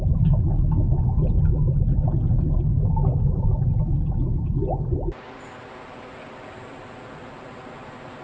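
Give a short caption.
Underwater ambience: a loud, muffled low rumble of water with scattered small clicks and bubbling.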